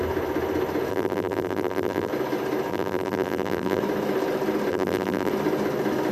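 100-ton hydraulic press running with a steady mechanical hum as its ram comes down onto a small cast anvil and begins loading it.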